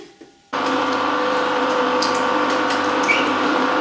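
Vertical slow juicer switching on about a second in after a brief clatter of fruit dropping into its feed chute, then running steadily with a hum as the auger crushes pineapple, apricots and strawberries, with a couple of short squeaks from the fruit being pressed.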